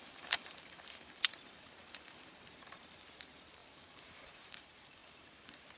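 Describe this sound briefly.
Small twig fire crackling faintly as it catches, with scattered sharp snaps.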